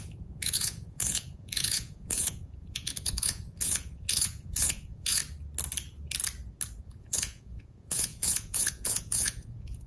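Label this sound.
fidget clicker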